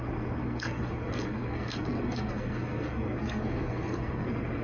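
Close-up eating sounds: a mouthful of rice and curry being chewed with a few sharp, wet mouth clicks, and fingers squishing rice on a plate, over a steady low hum.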